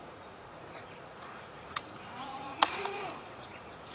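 Outdoor wiffle ball play: two sharp plastic cracks a little under a second apart, the second and louder one from the hollow plastic wiffle ball striking the bat or the strike-zone backstop, with a short shout from a player around it.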